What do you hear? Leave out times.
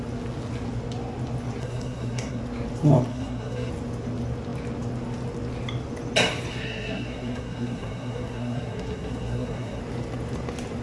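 Wire whisk stirring thick cassava cake batter in a glass bowl, faint and soft over a steady low hum.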